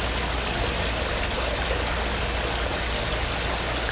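Steady, even background hiss with a low hum underneath.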